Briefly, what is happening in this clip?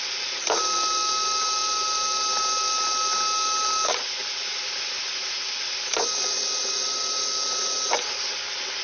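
Heat gun blowing with a steady hiss and a faint whine, softening the old glue so the wood veneer can be peeled off.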